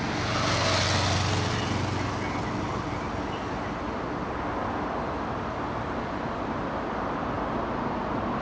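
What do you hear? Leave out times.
Steady outdoor background rumble like distant traffic.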